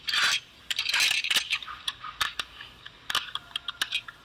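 Plastic LEGO bricks being handled and pressed together: a string of sharp clicks and clatter, with a couple of longer scraping bursts in the first second and a half.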